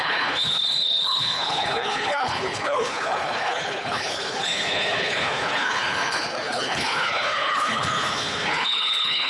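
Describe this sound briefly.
Echoing gym sound of indoor volleyball play: several voices calling out over sharp hits of the volleyball and thuds on the hardwood court.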